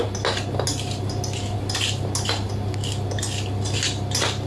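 Wooden pepper mill twisted by hand, grinding peppercorns in a run of short, irregular crackles, over a steady low hum.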